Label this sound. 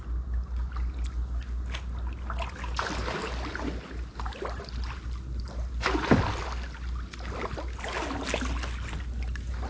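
kayak paddle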